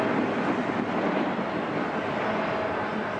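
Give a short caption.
Freight train of enclosed autorack cars rolling past at steady speed: a continuous rumble and rattle of steel wheels on rail, with a faint steady tone running under it.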